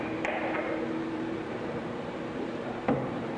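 Steady shop hum with a faint held tone, broken by a light click about half a second in and a sharp knock near the end as a workpiece is set down on the welding station's fixture.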